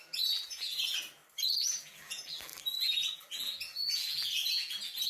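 Cage birds chirping: short high chirps repeated every half second or so, with one sharp click about halfway through.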